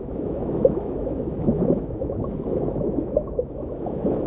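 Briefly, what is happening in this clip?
Water gurgling and sloshing close to the microphone, as in a recording made in the sea, with scattered small pops.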